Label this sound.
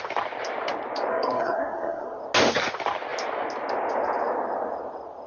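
pistol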